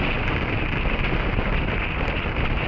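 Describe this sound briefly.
Steady wind noise blasting over the microphone of a camera riding on a moving motorcycle.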